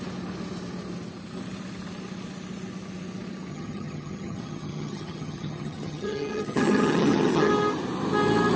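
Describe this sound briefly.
JCB 3DX backhoe loader's diesel engine revving up and down again and again as the machine works.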